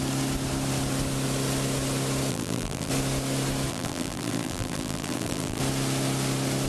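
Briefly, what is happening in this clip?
Outboard motor of a pontoon boat running at cruising speed: a steady drone over the rush of wind and wake water.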